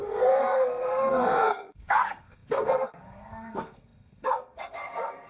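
A small dog gives a long, wavering howl lasting about two and a half seconds, then yelps and barks in short bursts, about half a dozen times.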